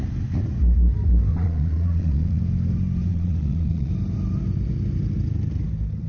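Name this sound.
vehicle engines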